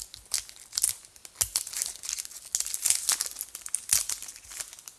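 Plastic-foil wrapper of a 2011-12 SP Game Used hockey card pack being torn open and crumpled by hand, a run of irregular crinkles and crackles that dies away near the end.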